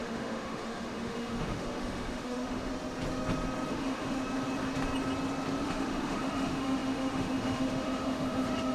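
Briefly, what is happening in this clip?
Amusement-park train running steadily, heard from an open passenger carriage: a continuous droning hum from the locomotive that drifts slightly up and down in pitch over the rumble of the wheels, with a few sharp clicks along the way.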